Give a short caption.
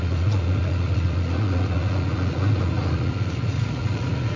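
Electric sugarcane juice press running with a steady low motor hum.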